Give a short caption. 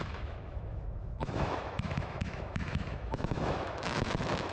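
Consumer aerial fireworks going off.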